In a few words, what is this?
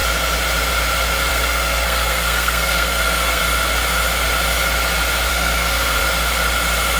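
heat gun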